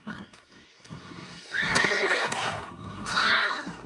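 Pony neighing twice: a loud whinny about two seconds in, then a second one that falls in pitch.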